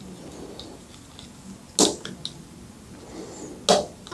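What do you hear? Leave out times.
Small plastic parts clicking and tapping as a spring-loaded plastic trigger is worked into an open gel blaster gearbox shell: a handful of sharp clicks.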